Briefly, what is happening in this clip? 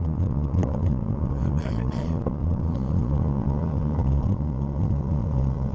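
Steady low rumble of wind and road noise on the microphone of a camera moving through city traffic.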